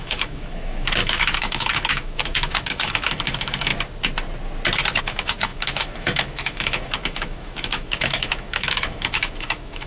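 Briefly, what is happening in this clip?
Computer keyboard typing: quiet runs of quick keystroke clicks in bursts, with short pauses between them.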